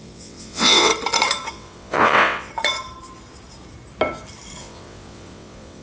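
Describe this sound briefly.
Small hard objects clattering and clinking against a glass baking dish.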